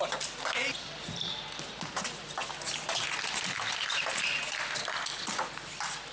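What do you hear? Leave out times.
Table tennis ball clicking back and forth between bats and table during fast rallies.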